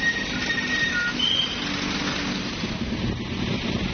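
Steady road traffic: vehicle engines and tyres passing, with a few faint brief high tones in the first couple of seconds.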